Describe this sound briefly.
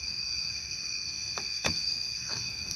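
Steady high-pitched chirring of night insects.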